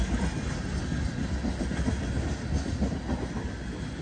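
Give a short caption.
BNSF freight train of tank cars rolling past.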